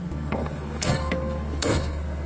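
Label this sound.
hammer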